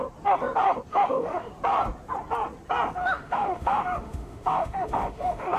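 A troop of olive baboons calling in alarm: a rapid, overlapping run of harsh barks and screams, about three a second, as they mob a leopard.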